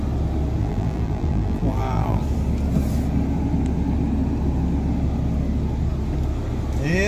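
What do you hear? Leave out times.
Steady low rumble of a pickup truck heard from inside its cabin while driving on a rain-soaked road.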